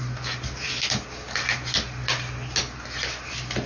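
Oracle cards being dealt from the deck and laid one by one on a card mat: faint, sharp little clicks and taps, about eight at irregular intervals, over a low steady hum.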